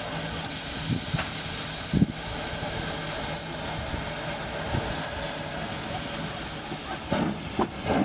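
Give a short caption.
Steam tank locomotive Caledonian Railway No. 419 (BR 55189), a 0-4-4T, hissing loudly and steadily from escaping steam.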